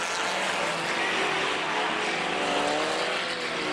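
Several Pro 4 race trucks' engines running hard on a dirt oval, their overlapping notes rising and falling in pitch as they race around the track.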